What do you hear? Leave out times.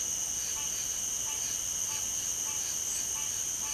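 Night chorus of crickets and other insects.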